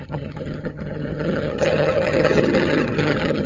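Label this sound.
sled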